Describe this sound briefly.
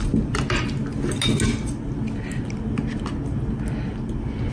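Metal cake server clicking and scraping against a plate while a slice of chocolate-glazed cake is cut and lifted onto a serving plate.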